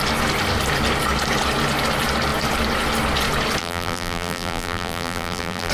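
Pot of pork sinigang broth boiling hard: a steady bubbling with many small pops, over a low steady hum.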